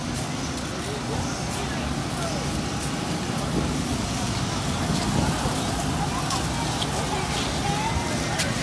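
Outdoor amusement-park background: a steady low rumble with faint distant voices and occasional small clicks, no single sound standing out.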